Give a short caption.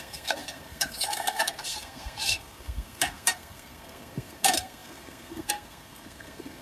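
A hand rummages in a small stainless-steel camp pot, fishing out crawfish. Irregular clinks and scrapes sound against the metal, coming in short flurries with quiet gaps between.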